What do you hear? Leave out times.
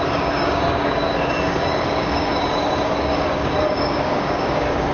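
Light rail car running along the line, heard from inside the passenger car: a steady rumble of wheels on rail, with thin high-pitched wheel squeal coming and going.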